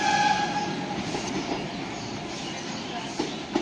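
Local diesel multiple-unit train running away along the track, its rail noise slowly fading, with a brief high squealing tone in the first second and a couple of sharp clacks near the end.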